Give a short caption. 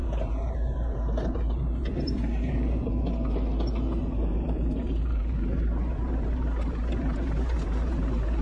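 Bobcat E42 mini excavator's diesel engine running steadily under work.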